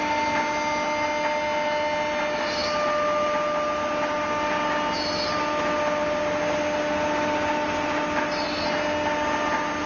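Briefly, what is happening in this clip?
Automatic CNC wood router running.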